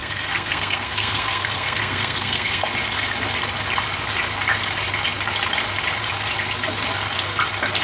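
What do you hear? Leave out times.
Vanjiram (seer fish) steaks shallow-frying in a little oil in a nonstick pan.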